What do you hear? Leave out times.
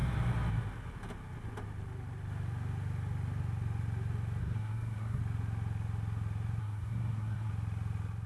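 Can-Am Spyder F3's three-cylinder engine running under way, with wind noise.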